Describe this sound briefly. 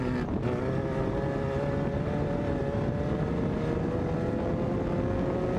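Air-cooled VW flat-four engine of a tube-frame off-road buggy running hard at racing speed, its pitch dropping briefly and climbing again a few times as the driver shifts or lifts. Wind buffets the microphone throughout.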